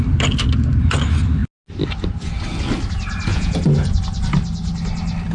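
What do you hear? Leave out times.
Hand tools working on a tractor's oil pressure sending unit: a socket and metal fittings clicking, creaking and knocking against the engine block.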